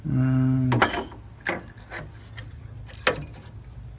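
Rail-mounted WD Purple hard drive being handled into the metal front drive bay of a Hikvision NVR: four sharp clicks and knocks of the drive and its rails against the cage. The clearest clicks come about a second in and near the end. A short voiced 'uh' is heard just before the first click.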